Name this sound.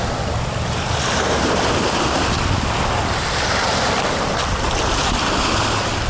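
ocean waves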